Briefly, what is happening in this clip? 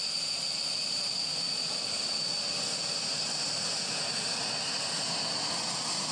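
Twin RB199 turbofans of a Panavia Tornado taxiing.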